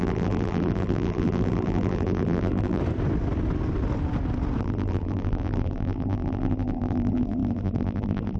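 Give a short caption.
Motorcycle engine at speed on a race track, its note repeatedly rising and falling with the throttle and gear changes.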